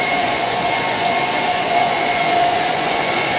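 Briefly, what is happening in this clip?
Handheld hair dryer running steadily, blowing air through hair: a constant rush of air with a steady whine over it.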